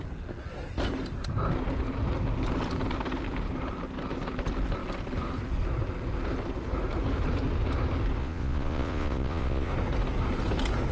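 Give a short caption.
Wind rushing over the camera microphone and tyres rolling fast on a hard-packed dirt trail, with the GT Fury downhill mountain bike rattling over the bumps. The noise is loud and steady, easing briefly a few times.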